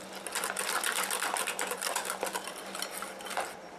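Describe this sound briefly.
Wire balloon whisk beating beaten egg into cream cheese batter in a glass bowl.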